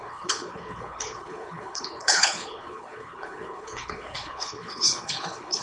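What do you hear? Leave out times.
Eating spaghetti: a metal fork clicking and scraping in a stainless steel pot, with wet chewing. The clicks come scattered.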